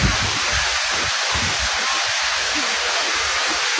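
Steady rushing hiss of the Magic Fountain of Montjuïc's water jets heard across the plaza, with irregular low rumbles of wind on the microphone.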